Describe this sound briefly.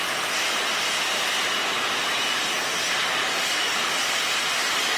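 F-35B's Pratt & Whitney F135 jet engine and shaft-driven lift fan running at hover power.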